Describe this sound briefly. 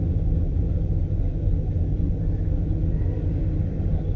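Twin-turbocharged 2010 Chevrolet Camaro SS's 6.2-litre V8 idling steadily as a low rumble, heard inside the cabin.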